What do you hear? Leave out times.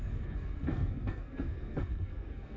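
British Rail Class 144 Pacer diesel unit running: a steady low diesel rumble with irregular sharp clicks and clacks throughout.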